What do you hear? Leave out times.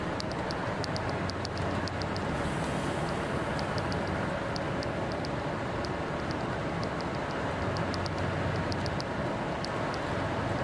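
Steady in-cab noise of a vehicle driving along at road speed: engine drone and tyre noise, with a light, rapid ticking.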